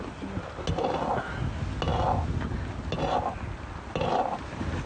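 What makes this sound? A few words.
ladle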